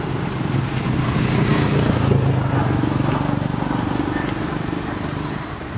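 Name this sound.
vehicle engine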